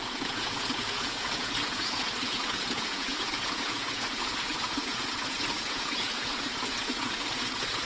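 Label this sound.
waterfall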